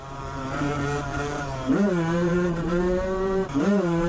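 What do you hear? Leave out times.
1993 Honda CR125's single-cylinder two-stroke engine under way, revving hard with several quick rises and falls in pitch.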